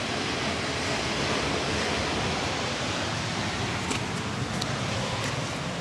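Steady rush of ocean surf and wind, with a few small clicks from footsteps on the dry dirt trail starting about four seconds in.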